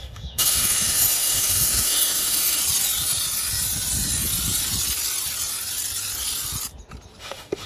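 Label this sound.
foam sprayer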